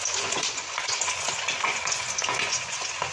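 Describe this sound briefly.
Flour-coated chicken pieces deep-frying in hot oil in a pan.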